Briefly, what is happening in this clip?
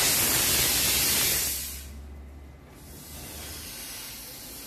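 Steady, loud hissing spray from flushing an engine cooling system with soapy water and compressed air.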